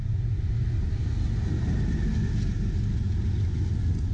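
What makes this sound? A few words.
freight train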